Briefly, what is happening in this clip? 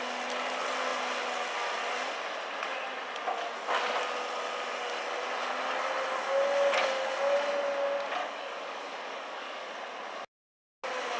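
Link-Belt 210 LX excavator's diesel engine running under hydraulic load.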